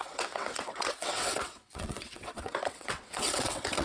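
Plastic blister bubble being pried and torn off an action figure's cardboard backing card: irregular crinkling and tearing with many sharp snaps.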